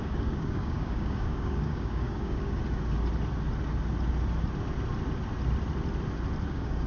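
Horizontal tensile testing machine running with a steady low rumble and faint hum.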